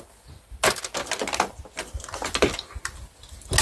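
Sharp clicks and knocks of plastic electrical scrap and cables being handled and cut with hand wire cutters, about four separate hits, the loudest near the end.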